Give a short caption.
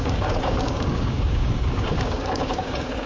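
Wind buffeting a GoPro microphone on a 2021 Giant Trance X mountain bike coasting downhill on a dirt trail, with tyres rumbling over the ground and a steady hum that comes and goes.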